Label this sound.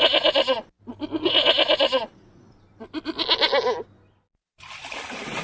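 squirrel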